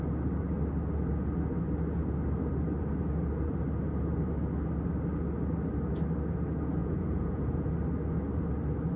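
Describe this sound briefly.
Steady cabin noise inside a jet airliner cruising at about 35,000 feet: a constant low rumble that does not change.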